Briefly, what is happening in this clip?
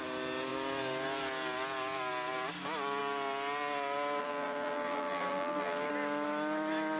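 Snow quad (an ATV fitted with front skis and a rear track) being ridden through snow, its engine revving up and down.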